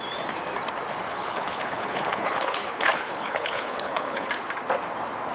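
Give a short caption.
Open-air city street ambience on a paved square: a steady wash of traffic and wind noise.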